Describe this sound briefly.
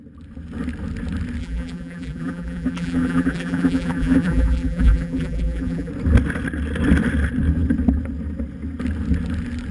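Wind buffeting the camera microphone and water rushing and splashing past a Hobie 21 catamaran sailing fast.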